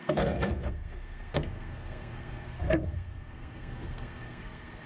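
Wooden boards being handled and knocked against a tabletop while a box is fitted together: a cluster of knocks about a third of a second in, then two single knocks, over a low rumble.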